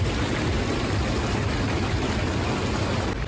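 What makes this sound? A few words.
river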